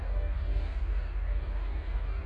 Wenchang Rd., Taitung City - Environmental sounds
Environmental sounds, Noise Station, Birds, Binaural recordings, Zoom H4n+ Soundman OKM II ( SoundMap2014016 -8)